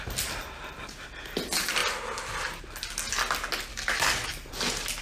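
A man's heavy breathing close to the microphone, in irregular rushes, with scuffing footsteps on a rubble-strewn floor.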